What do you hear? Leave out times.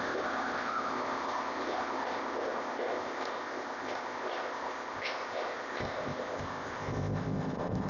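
Class 158 diesel multiple unit pulling into the platform and slowing, its diesel engines humming and fading.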